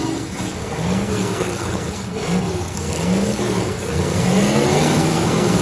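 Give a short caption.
Engines of several demolition derby trucks revving up and falling back again and again, overlapping one another.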